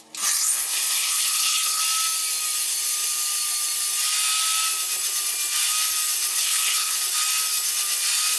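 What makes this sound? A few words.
rotary tool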